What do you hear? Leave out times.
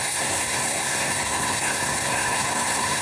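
80cc PK80 two-stroke motorized-bicycle engine buzzing at high revs under way.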